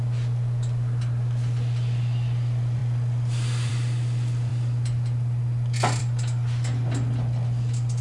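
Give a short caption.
Manual wheelchair's metal frame and footrest clicking and rattling as it is manoeuvred and handled.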